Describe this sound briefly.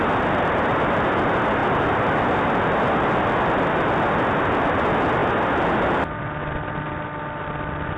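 FPV quadcopter's motors and propellers in flight, with air rushing over the mic, heard through the camera's built-in microphone on the analog video link.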